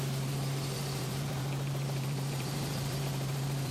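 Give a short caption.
Robinson R44 Clipper helicopter heard from inside the cabin in flight: its piston engine and rotors make a loud, steady drone with a strong low hum.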